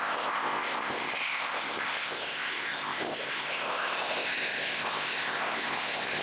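Steady outdoor machinery and traffic noise, with a faint high whine joining about four seconds in.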